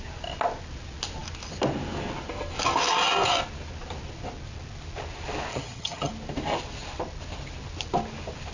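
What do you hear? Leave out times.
Kitchen handling sounds: scattered clicks and knocks of utensils and dishes.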